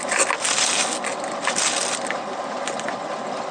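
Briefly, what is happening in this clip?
Smoothie ingredients being loaded into a plastic blender cup on a benchtop: many short knocks and clicks of the cup and containers being handled.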